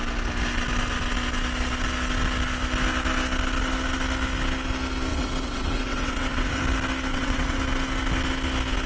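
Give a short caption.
Yamaha MT-25/MT-03 parallel-twin engine through an open 'hole' exhaust, heard from the rider's seat.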